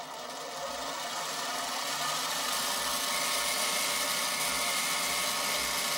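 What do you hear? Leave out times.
Bench-top mini metal lathe running.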